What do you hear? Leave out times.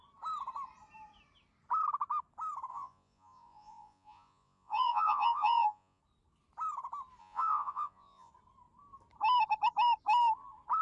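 Zebra doves (perkutut) cooing.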